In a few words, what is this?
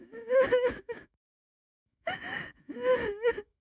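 woman crying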